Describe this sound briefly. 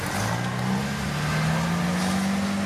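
Engine of a modified UAZ off-road jeep revving hard under load as it climbs out of muddy trenches.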